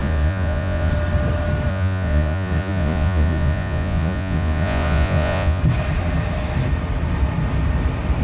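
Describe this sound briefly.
Inside a Class 465/1 Networker electric train cruising at about 66 mph.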